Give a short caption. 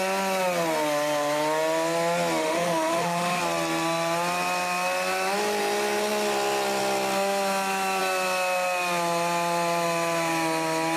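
Makita two-stroke petrol chainsaw running at high revs, cutting wood: the engine note sags each time the chain bites and picks up again as the load eases.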